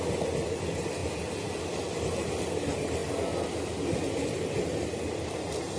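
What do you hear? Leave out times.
Express passenger train of blue Indian Railways coaches passing close at full speed, the wheels on the rails making a steady loud rush with clickety-clack.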